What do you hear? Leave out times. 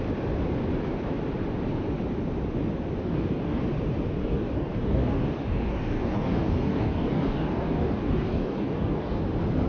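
Rough sea surf washing and breaking against rocks, a continuous heavy rush of water with wind buffeting the microphone.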